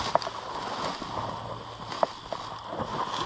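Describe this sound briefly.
Dry grass and weed stalks swishing and crackling against someone wading through a tall meadow, with irregular small snaps from the stems.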